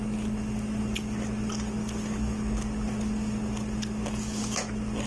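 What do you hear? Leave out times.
Low steady hum of a quiet room with a few faint sharp clicks.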